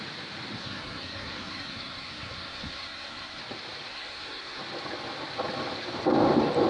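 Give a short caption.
Thunderstorm: steady rain hissing.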